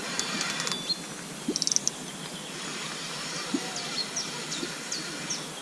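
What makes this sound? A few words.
fishing reel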